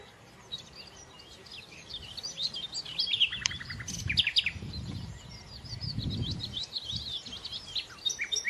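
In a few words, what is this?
bird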